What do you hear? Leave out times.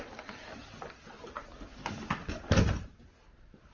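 A folding dog cot being unpacked and laid out by hand: its fabric rustling and its metal frame legs knocking and clinking.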